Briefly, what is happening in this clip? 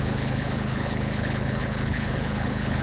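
Craftsman lawn tractor engine running at a steady speed while towing a land plane over a gravel driveway.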